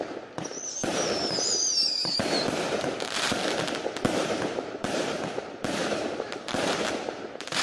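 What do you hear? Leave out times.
Svea Sledgehammer 108-shot fireworks cake, with 19, 25 and 35 mm tubes, firing a rapid, unbroken string of shots and bursts over constant crackling, with several short whistles falling in pitch.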